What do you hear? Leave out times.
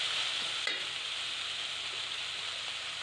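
Sliced onions and capsicum sizzling in hot oil in a steel kadhai, stirred with a perforated steel spatula that scrapes and knocks against the pan several times.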